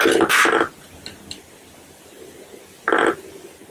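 Handling noise from a compact makeup palette being moved and set aside: a short clatter just after the start, a couple of faint ticks, then a brief, softer noise about three seconds in.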